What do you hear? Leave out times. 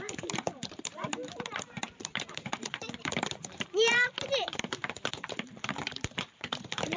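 Many hand hammers striking stone as rock is broken into gravel by hand: a dense, irregular clinking of metal on stone from several workers at once.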